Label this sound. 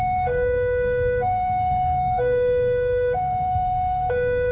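crossing siren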